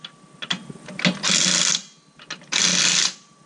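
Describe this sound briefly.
Cordless impact wrench hammering on a car's wheel lug nuts in about a dozen separate bursts, the later ones short, as the wheel is bolted up tight.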